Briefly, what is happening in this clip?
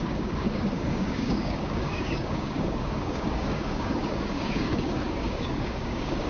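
Passenger train running along the track, heard from the driver's cab: a steady rumble of wheels on rail with scattered faint clicks.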